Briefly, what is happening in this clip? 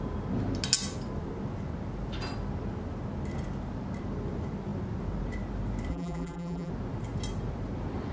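Steel angle brackets and a hex key clinking and knocking against a steel CNC router leg frame as the brackets are fitted and bolted on: scattered sharp metallic clicks.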